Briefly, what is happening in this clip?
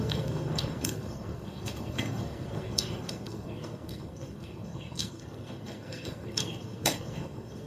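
Fingers mixing wet rice and dal on a stainless steel plate, with squelching, scraping and scattered sharp clinks against the metal, and chewing.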